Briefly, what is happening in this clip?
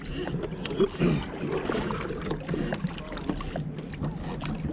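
Kayak paddling: the blades of a double-bladed paddle dip and splash into the water stroke after stroke, over a constant wash of moving water.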